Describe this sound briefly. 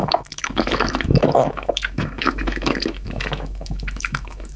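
Close-miked mukbang eating: wet chewing and smacking of glass noodles and chicken in creamy rose sauce.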